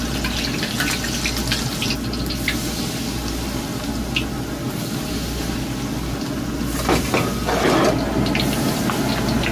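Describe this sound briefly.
Battered smelt deep-frying in a wok of hot oil: steady sizzling with fine crackles as the ice-chilled batter fries.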